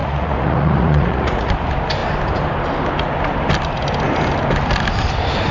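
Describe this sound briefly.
City street ambience.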